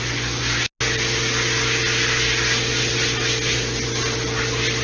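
Water spraying from a bathing hose onto a dog in a grooming tub: a steady hiss with a steady low hum beneath it. The sound cuts out completely for a split second about a second in.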